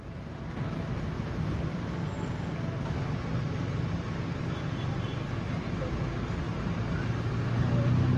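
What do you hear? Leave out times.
Road traffic.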